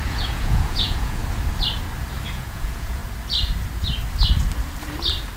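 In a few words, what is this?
bird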